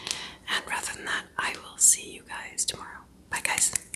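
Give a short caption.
Close whispering, broken up by quick, sharp clicks of long fingernails tapping on decorations.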